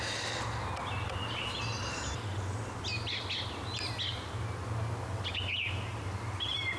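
Several birds singing and calling: short chirps and whistled notes, a few with a quick falling glide near the end, over a steady low rumble.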